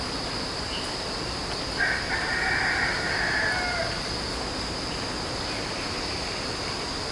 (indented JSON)
{
  "title": "Green House Hostel, 桃米里 - Early morning",
  "date": "2015-04-29 04:28:00",
  "description": "Frogs chirping, Early morning, Crowing sounds\nZoom H2n MS+XY",
  "latitude": "23.94",
  "longitude": "120.92",
  "altitude": "503",
  "timezone": "Asia/Taipei"
}